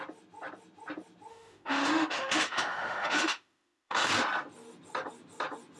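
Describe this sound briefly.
A printer printing.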